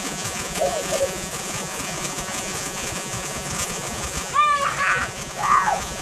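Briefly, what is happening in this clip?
Heavy rain falling steadily on wet pavement, an even hiss. A young child's short high-pitched calls come over it now and then.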